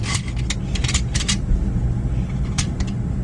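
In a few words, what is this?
hand tools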